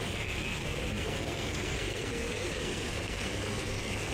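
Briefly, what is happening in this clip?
Water running steadily over a rock into a pond, a small waterfall giving an even splashing rush.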